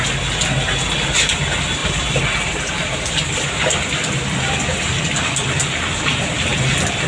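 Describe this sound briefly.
Heavy rain falling, a steady hiss with the close patter of drops striking surfaces.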